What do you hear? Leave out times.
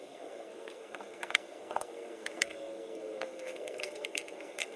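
Scattered light clicks and small crackles of plastic nail-tip swatches being handled and pulled off a nail polish swatch book.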